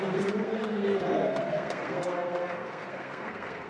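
Spectators in a large indoor sports hall clapping, with crowd voices mixed in; the claps come about three a second.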